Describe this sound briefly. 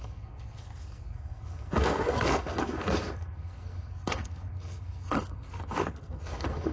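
Handling noises of a crack repair kit being unpacked: rustling, clicks and knocks as plastic injection ports, foam cartridges and a cardboard sheet are picked up and set down on gravel.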